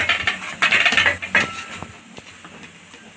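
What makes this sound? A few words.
spoon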